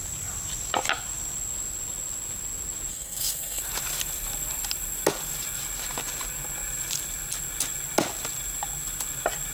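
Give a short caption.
Cleaver chopping green stalks on a round wooden chopping board: about fifteen single sharp chops at irregular intervals, some in quick pairs. A steady high insect drone runs underneath.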